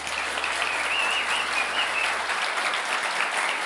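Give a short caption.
Audience applauding.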